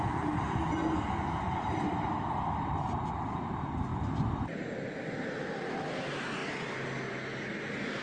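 Pneumatic tool running at a truck's rear wheel hub, cutting off suddenly about four and a half seconds in, followed by steady passing highway traffic.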